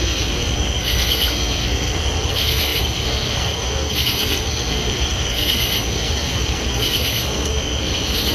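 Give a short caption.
Night insects calling.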